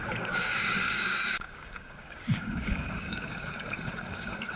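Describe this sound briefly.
Scuba diver breathing underwater through a regulator.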